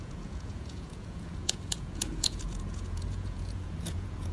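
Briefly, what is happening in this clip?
Dried green tea peel-off mask being peeled slowly off the skin of a nose.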